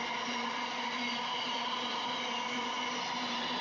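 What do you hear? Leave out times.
A train running along the tracks: a loud, steady noise with several held tones that barely change in pitch.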